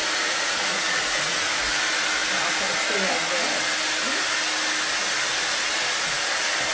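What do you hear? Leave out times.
Hair dryer blowing steadily to dry wet watercolour paint, a constant rush of air over an even motor hum.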